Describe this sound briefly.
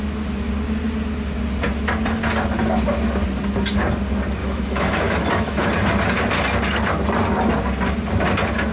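Hyundai 220 LC excavator's diesel engine running with a steady low drone while bucketloads of rock tumble into a dump truck's body, clattering and knocking in two long spells.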